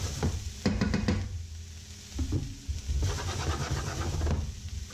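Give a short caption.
Diced bell peppers and onions sizzling in olive oil in a frying pan.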